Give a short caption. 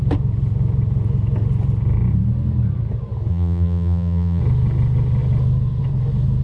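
Compound-turbo Subaru engine running steadily at low revs, heard from inside the cabin, with a deep even rumble and a few faint ticks.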